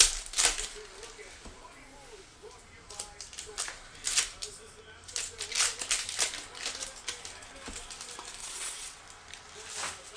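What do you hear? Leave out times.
Foil trading-card pack wrappers being torn open and crinkled by hand, with cards riffled and handled between tears, in repeated short bursts of crinkling and rustling.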